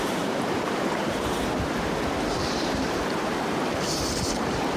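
Shallow river flowing over a stony bed: a steady rushing of water, with a short higher hiss about four seconds in.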